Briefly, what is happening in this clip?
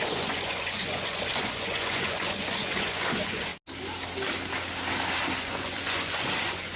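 Leafy green fodder rustling as bunches are pulled from a woven basket and tossed onto the dirt, with scattered soft ticks and taps.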